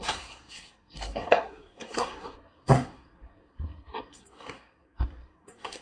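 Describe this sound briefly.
Hands opening and sorting baseball card packs: irregular short bursts of wrapper crinkling and cards sliding and shuffling, with a few sharper knocks of cards tapped on the table.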